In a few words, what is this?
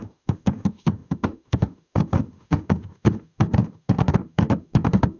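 knocking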